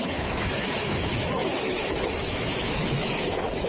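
Steady rushing roar of strong wind buffeting the microphone, mixed with the jet engines of a Boeing 737-800 airliner landing in a gusty crosswind.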